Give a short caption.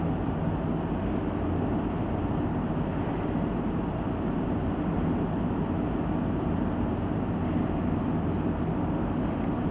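Steady background hum and hiss.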